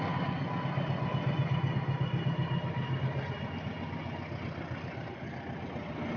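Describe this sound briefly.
Diesel-electric locomotive running loudly as it passes close by hauling a passenger train, its engine pulsing under the rumble of the wheels on the rails.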